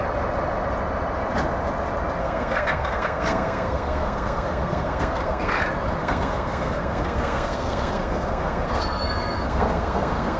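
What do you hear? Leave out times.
Container freight train wagons rolling past at speed: a steady rumble of steel wheels on the rails.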